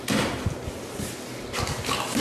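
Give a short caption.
A cardboard box being handled and opened with a utility knife: three sharp knocks of the box, with rustling and scraping of cardboard and tape between them.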